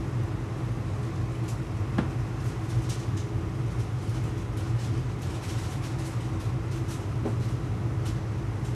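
Steady low mechanical hum of kitchen equipment running, with a few faint clicks.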